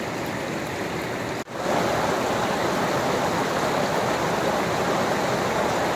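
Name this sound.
river rapids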